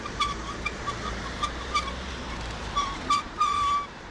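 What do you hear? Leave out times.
Street traffic and wind on the microphone of a bike-mounted action camera while riding.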